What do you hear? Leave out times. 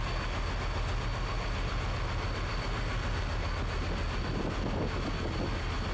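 A boat's engine droning steadily under way, over a constant rush of wind and water, with a thin steady high whine on top.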